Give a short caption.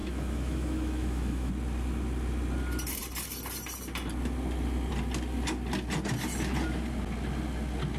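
Komatsu PC78US mini excavator's diesel engine running steadily while it works.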